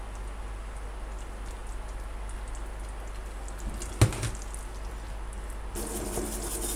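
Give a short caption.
Tomato sauce cooking in a non-stick frying pan: wet, liquid sounds as canned tomato sauce is poured in and the sauce simmers and is stirred.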